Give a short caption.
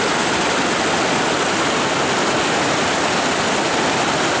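River rapids rushing steadily between boulders: a loud, even wash of white water.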